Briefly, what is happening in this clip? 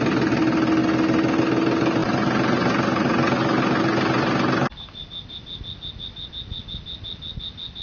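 A small vehicle running steadily.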